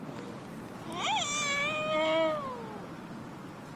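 One long, drawn-out cry, about two seconds: a quick rise and fall in pitch, then a held note that slides down at the end.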